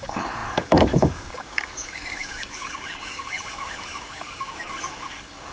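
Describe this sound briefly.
Paddling a fishing kayak.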